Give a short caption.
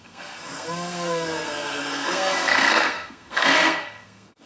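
Cordless drill/driver driving a screw through a metal drawer slide into the plywood cabinet side: a motor whine that wavers in pitch as the screw goes in.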